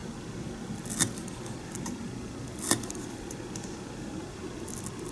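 Small knife slicing a green onion on a miniature wooden cutting board: sharp clicks as the blade strikes the board, three louder ones a second or two apart with a few softer ticks between.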